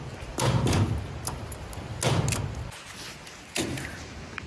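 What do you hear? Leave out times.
Hand staple gun fastening chicken wire to a wooden frame.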